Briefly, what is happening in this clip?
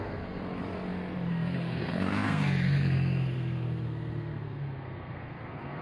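Road traffic passing on a city street.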